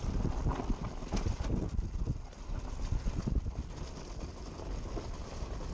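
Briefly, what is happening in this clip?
Dirt bike being ridden over a rough dirt trail: its engine runs under steady wind noise, with frequent short knocks and clatter from the bumps.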